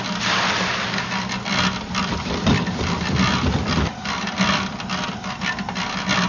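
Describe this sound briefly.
Harbor Freight portable cement mixer running, its drum turning steadily, with scraping and a few sharp knocks over the top.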